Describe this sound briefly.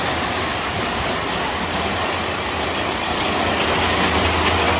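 Steady rumble and hiss of city road traffic, swelling and easing.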